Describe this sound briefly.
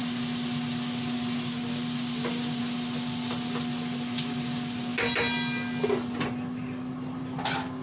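Food frying in a skillet with a steady sizzle while a utensil stirs and scrapes, with occasional clicks against the pan.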